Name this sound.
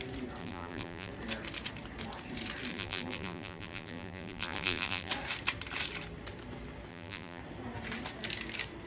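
seasoning packet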